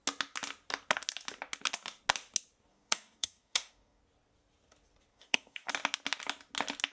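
Plastic water bottle squeezed and crinkled, a dense string of sharp crackles, recorded through a microphone set to its stereo pattern. The crinkling is first on the right side, then stops for about a second and a half and starts again on the left.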